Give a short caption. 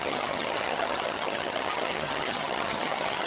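Water rushing down a concrete irrigation channel and splashing over its stepped drops.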